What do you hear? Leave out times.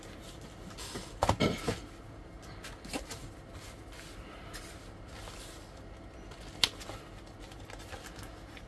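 Plastic courier mailer bags being handled and torn open: intermittent crinkling of the plastic film with sharper tearing strokes, and the mailer slit with a snap-off utility knife.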